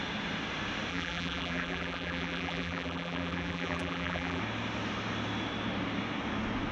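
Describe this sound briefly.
Boeing 777-300ER's twin GE90 turbofan engines running at taxi power as the airliner rolls slowly past: a steady jet rush with a low hum underneath.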